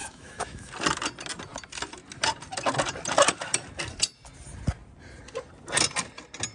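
Wooden fence gate and its metal latch rattling and knocking in quick, irregular clicks as the stubborn gate is pushed and jiggled to get it to latch.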